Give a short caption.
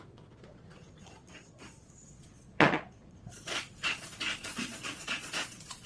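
A hand-twisted glass spice grinder being worked over a foil pan.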